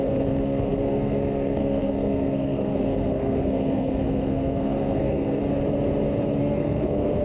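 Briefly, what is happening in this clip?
Snowmobile engine running steadily at trail speed, heard from the rider's helmet camera, with a rushing noise underneath.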